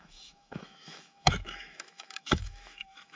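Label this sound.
pick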